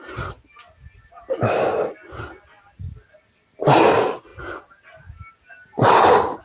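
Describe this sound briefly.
A man breathing hard in a steady rhythm of in-and-out breaths while doing goblet squats with a kettlebell.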